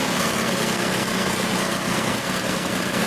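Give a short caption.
Toro CCR 2450 snowblower's two-stroke engine running steadily just after a cold start, its carburetor freshly drained of old gasoline and oil.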